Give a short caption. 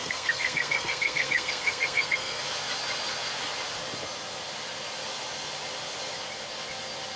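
Hand sanding of car primer with a mesh abrasive sheet on a sanding block, faint overall.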